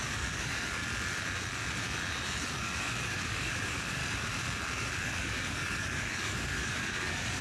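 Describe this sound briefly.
Electric hair clipper running with a faint, steady buzz as it trims hair along the cheek and jaw.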